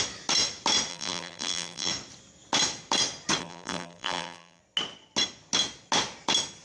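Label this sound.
mortar and pestle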